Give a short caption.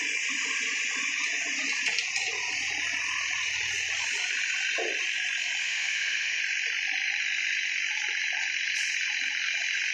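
Mini excavator at work, giving a steady rushing hiss.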